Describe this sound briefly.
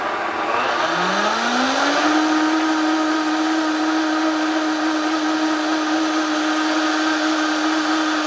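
Vitamix blender motor running, churning a thick chocolate egg-white pudding mix.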